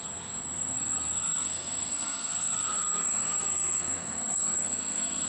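Flatout Cap 580 radio-controlled model plane flying overhead, its motor and propeller giving a steady whine that rises and falls in pitch as it manoeuvres, loudest about halfway through.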